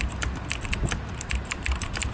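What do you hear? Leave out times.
Typing on a computer keyboard: rapid, continuous keystrokes with hardly a pause.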